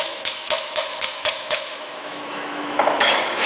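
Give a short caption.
Hammer blows on a steel punch set against the slotted round nut of an extruder screw shaft, driving the nut around.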